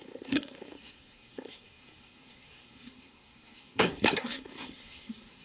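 A loud cluster of sharp knocks about three and a half seconds in, as the handheld camera bumps against a wooden wall cupboard in a small ship's cabin. A single lighter knock comes earlier.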